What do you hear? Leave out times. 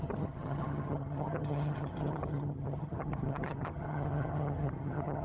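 Wind buffeting the microphone in a loud low rumble.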